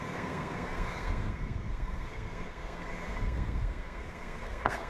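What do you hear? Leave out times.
Steady mechanical drone of the large barn circulation fans running, with a constant hum.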